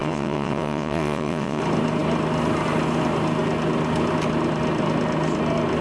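Volvo B10BLE bus's diesel engine idling steadily, with an even low hum and no revving.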